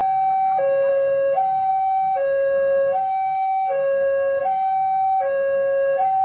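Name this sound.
level crossing alarm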